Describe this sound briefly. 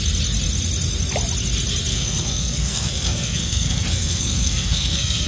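Steady high insect chirring, a fast even pulsing trill, over a low rumble of outdoor background noise, with a few faint clicks.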